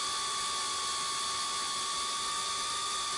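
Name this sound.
drone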